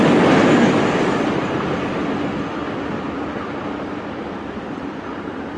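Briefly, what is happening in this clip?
EFE D-16005 diesel locomotive and its two flat wagons rolling past over the rails, a loud wheel-on-rail rumble.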